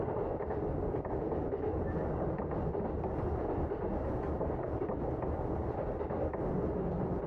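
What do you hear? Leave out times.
Onboard running sound of a Kintetsu 8810 series field-chopper electric train car: a steady rumble of wheels on rail at running speed, with no clear change in pace.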